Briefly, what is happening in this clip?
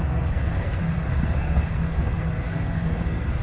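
Norfolk Southern train's diesel locomotives running, a steady low rumble from a distance.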